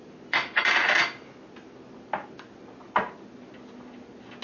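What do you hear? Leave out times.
A spoon clinking and scraping against a small glass bowl while stirring a thin sauce.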